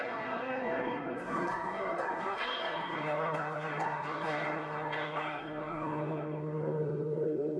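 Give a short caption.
A six-bell church bell concerto in D, cast by the Picasso foundry, rung by hand close up in the belfry in the Ligurian "a ducale" style.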